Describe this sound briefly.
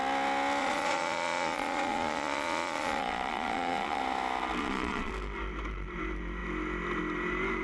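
2016 Aprilia Tuono V4 1100 Factory's V4 engine, breathing through a baffled Austin Racing GP1R silencer, heard from on board at track speed. The engine pitch climbs and drops repeatedly through the gears, with stretches of lower pitch between the climbs.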